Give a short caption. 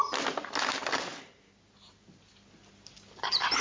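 A puppy rummaging in a paper bag, the stiff paper rustling and crinkling in repeated bursts with short pauses, and now and then a short whine.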